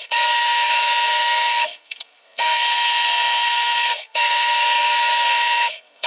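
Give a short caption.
Metal lathe running while cutting a worm screw thread with a single-point cutter, a steady machine hum and whine with cutting noise.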